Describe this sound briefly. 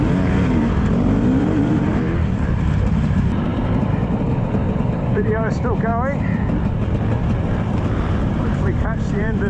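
2017 KTM 250 EXC two-stroke dirt bike engine running hard under load on a dirt and sand race track.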